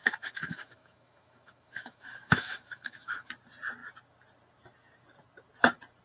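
Knife tip scratching along packing tape on a cardboard shipping box: short scrapes separated by quiet gaps, with three sharper clicks.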